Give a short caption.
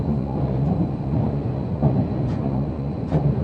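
Odakyu limited express train running at speed, heard from inside the passenger cabin.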